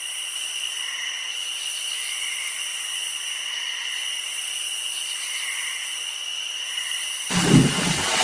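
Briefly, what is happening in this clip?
Crickets and other night insects chirping in a steady, high, even chorus.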